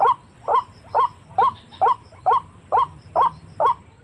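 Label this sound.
bird call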